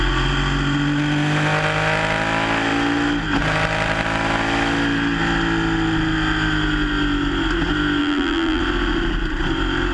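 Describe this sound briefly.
Sport motorcycle engine heard from the rider's seat at speed, its pitch rising and falling as the rider accelerates, shifts and slows for corners.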